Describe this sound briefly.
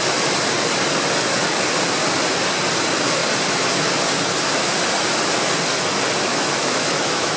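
Tidal rapids rushing: a steady, unbroken roar of white water pouring through a large standing wave.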